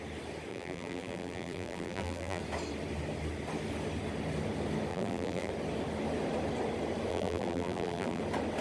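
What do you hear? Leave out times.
Passenger train running through a tunnel, heard from an open coach window: a loud, dense rumble of wheels and running gear echoing off the tunnel walls.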